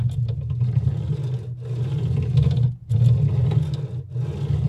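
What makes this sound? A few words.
linear bearing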